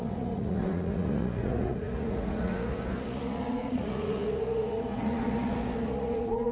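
Yamaha YZF-R7's parallel-twin engine running at a steady cruise, heard from the rider's seat with wind noise over the microphone. The engine note steps up in pitch about three and a half seconds in.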